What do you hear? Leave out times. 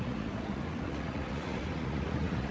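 Mumbai Metro train running on the elevated line, a steady low rumble.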